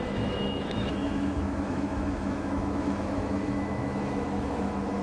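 PowerMax Fitness TD-N1 1.5 HP motorized treadmill running empty at its top speed, its motor and belt giving a steady, even hum.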